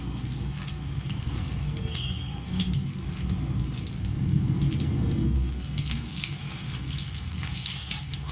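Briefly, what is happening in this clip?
Egg and chilli-garlic paste frying on a moong dal dosa in a frying pan: a light crackling sizzle, with a steel spoon scraping and tapping on the dosa as it spreads the topping, over a low steady hum.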